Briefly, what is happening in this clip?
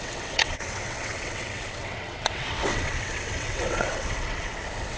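Steady outdoor background of water splashing from a pond fountain, with scattered clicks and knocks of handled fishing gear.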